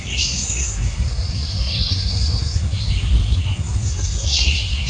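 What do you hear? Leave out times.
Woodland birds singing and calling, many short overlapping chirps and phrases throughout, over a low steady rumble.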